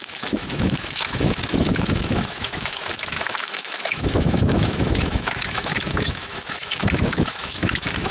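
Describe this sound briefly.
A chamois being wiped over a car's paintwork, with flip-flop footsteps on a concrete floor, heard as a run of small pats, squeaks and clicks.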